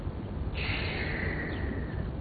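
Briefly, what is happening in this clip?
Open-air ambience.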